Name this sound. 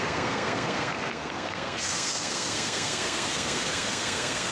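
waterfall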